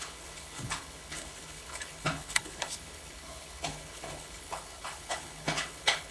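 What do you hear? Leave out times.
Three-week-old papillon puppies squeaking and shuffling.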